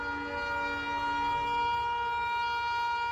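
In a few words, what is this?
train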